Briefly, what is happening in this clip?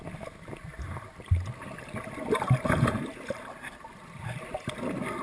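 Muffled water sloshing and gurgling heard underwater through a camera housing, with irregular low thumps and knocks.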